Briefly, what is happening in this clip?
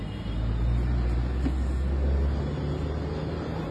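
Street traffic noise.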